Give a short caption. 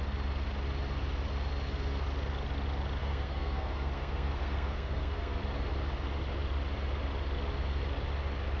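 Agusta A109 police helicopter running on the ground, a steady drone of its turbine engines and rotor that does not change.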